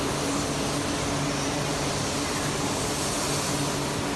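Double-decker Shinkansen bullet train running past a station platform: loud, steady rushing noise with a low hum underneath.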